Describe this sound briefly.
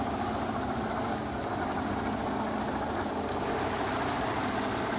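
A powerboat running past at speed.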